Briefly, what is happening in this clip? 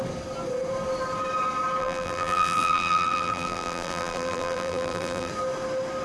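Gornergratbahn electric rack-railway train heard from on board while climbing, running with a steady rumble and a high whine.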